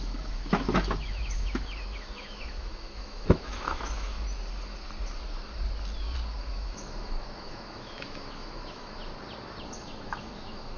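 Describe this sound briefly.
Insects trilling steadily on one high note.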